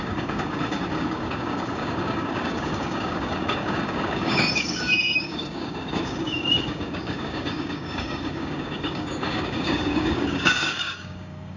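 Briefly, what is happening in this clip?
Caterpillar D6M LGP crawler dozer driving and turning: its diesel engine running under load while the steel tracks clank, with several sharp high-pitched track squeals.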